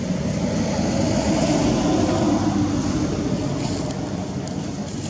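Motor vehicle passing, its steady running noise swelling to a peak about one and a half seconds in and slowly fading.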